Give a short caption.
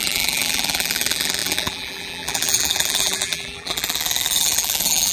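Jackhammer hammering into rocky ground, running almost without pause.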